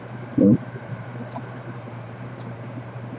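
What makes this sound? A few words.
computer mouse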